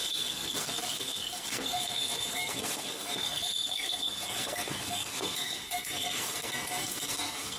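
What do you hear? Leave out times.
Many goat bells clanking and ringing together in a loose, overlapping jangle, carried by a group of people on foot. The bells ring on with irregular knocks as they swing.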